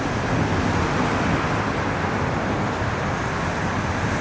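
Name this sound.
traffic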